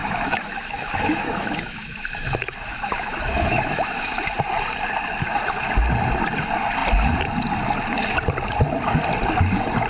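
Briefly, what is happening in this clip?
Water sloshing and gurgling around a GoPro action camera at the sea surface while snorkeling, with scattered low thumps throughout.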